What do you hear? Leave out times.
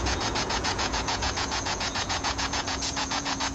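Handheld ITC research device (a spirit box) sweeping through radio stations.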